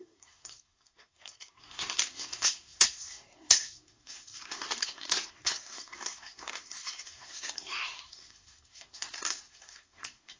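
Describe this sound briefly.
A sheet of paper rustling and crinkling as it is handled and folded, in irregular crackles with short pauses between.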